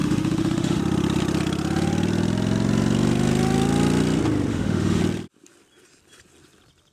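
2003 Honda Shadow 750's V-twin engine running under way, rising in pitch as it accelerates for a couple of seconds, then easing off. The engine sound stops abruptly a little past halfway, leaving only a faint quiet background.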